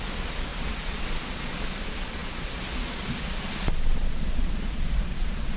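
Steady rushing hiss of moving water, like a waterfall or rapids. About three and a half seconds in it cuts abruptly to a louder, deeper rumbling noise.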